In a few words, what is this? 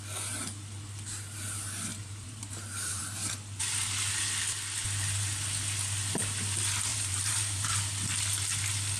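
vegetable peeler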